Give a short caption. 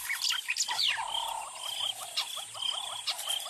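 A chorus of frogs calling.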